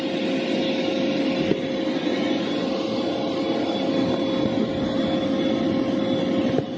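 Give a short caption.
Vacuum cleaner running steadily with a constant high whine as its nozzle is worked over carpeted car floor mats.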